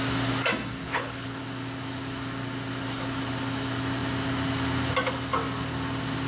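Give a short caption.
Steady machinery hum with a few sharp metallic clinks and knocks as circular saw blades and spacers are handled and slid along a gang rip saw's arbor shaft during a blade change.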